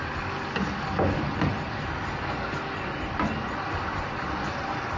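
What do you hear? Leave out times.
Sweet potato fries deep-frying in hot oil, steadily sizzling as they turn light golden.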